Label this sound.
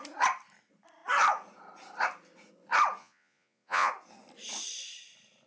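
dog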